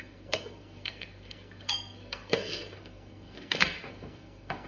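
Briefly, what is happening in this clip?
Metal spoon clinking and scraping against a glass mixing bowl while stirring mashed egg yolk filling, in irregular clinks.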